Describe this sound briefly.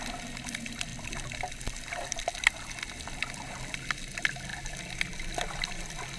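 Underwater sound heard by a submerged camera: a muffled, steady wash of water with scattered sharp clicks.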